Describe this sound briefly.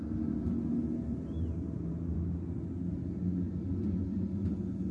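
A DART electric multiple unit pulls out of the platform, its motors humming with shifting tones as it gathers speed, with a few sharp clicks.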